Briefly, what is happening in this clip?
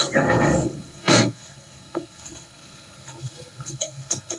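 Scissors cutting through thick three-layer fabric stiffened with fusible interfacing.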